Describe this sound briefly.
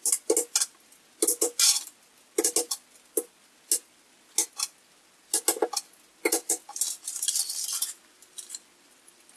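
3D-printed plastic LED-strip holders snapping into the aluminium extrusion of a CNC router gantry: a string of sharp plastic clicks, often in quick pairs.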